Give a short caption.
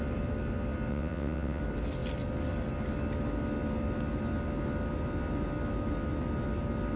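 Airbus A319 jet engine and airflow heard inside the passenger cabin while climbing out after takeoff: a steady, loud rumble with several steady whining engine tones held at one pitch.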